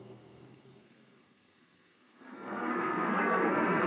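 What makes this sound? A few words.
engine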